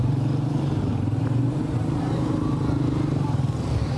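Motorcycle engine running steadily at an even low pitch, with no revving.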